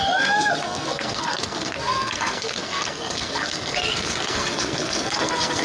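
Several people talking and calling out in the open, with many short, sharp cracks scattered throughout.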